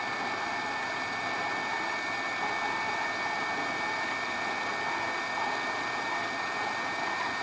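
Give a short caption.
WEP 858D hot-air rework station blowing: a steady rush of air from its blower with a steady high two-note whine. The nozzle is heating a surface-mount chip to reflow its solder.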